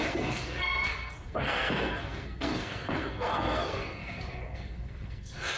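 A man breathing hard in sharp, forceful breaths as he braces under a loaded barbell for front squats. A short metallic ring about a second in as the bar is taken from the rack, and one long, hard exhale near the end.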